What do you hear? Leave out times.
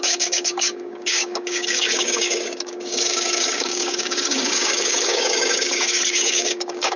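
Sponge and steel trowel rubbing and scraping over a fresh plaster ceiling patch.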